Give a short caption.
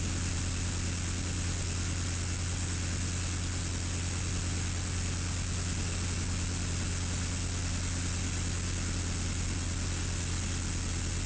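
Avro 504K's rotary engine running steadily in cruising flight, a deep even drone with a rushing noise of wind and airflow over it.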